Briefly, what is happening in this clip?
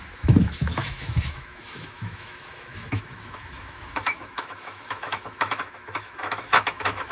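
Irregular knocks, thumps and clattering of things being handled.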